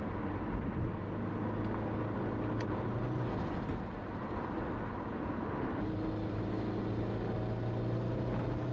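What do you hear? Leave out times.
Turbocharged Subaru EJ20 flat-four of a Forester fitted with a big GT35 turbo and an automatic gearbox, driving under throttle.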